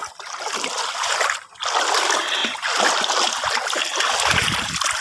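Feet in flip-flops splashing and sloshing through shallow seawater, with a brief pause about one and a half seconds in and a low rumble near the end.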